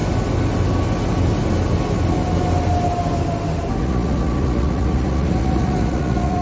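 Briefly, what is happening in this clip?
Tractor-powered wheat thresher running steadily as wheat is fed in: a loud, continuous mechanical din over a low engine drone.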